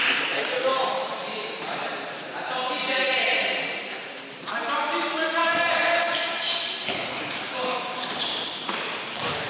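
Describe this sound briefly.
A handball bouncing on a sports hall's wooden floor amid players' calls and shouts, echoing in the hall.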